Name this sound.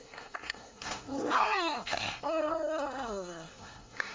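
dog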